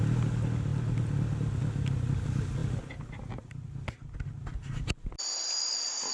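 A small riverboat's outboard motor runs with a steady low rumble and a few clicks, then stops abruptly about five seconds in. Rainforest insects take over with a steady high buzz, and a short wavering call comes near the end.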